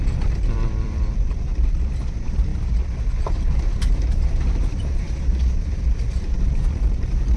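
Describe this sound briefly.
Steady low engine and road rumble heard from inside a moving vehicle.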